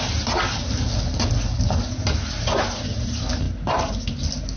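Slotted plastic spatula stirring minced beef and yogurt in a nonstick pan: a handful of soft scraping strokes, the loudest about four seconds in.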